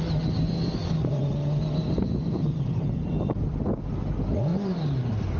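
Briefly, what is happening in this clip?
Kawasaki Ninja 1000's inline-four engine running on the move.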